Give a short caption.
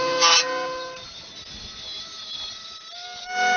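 Woodworking jointer-planer machine running with a steady motor whine as a timber board is fed over its cutter block.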